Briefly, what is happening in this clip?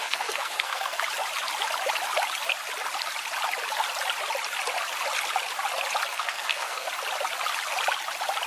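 Babbling brook: running water splashing and trickling steadily, light and without any deep rumble.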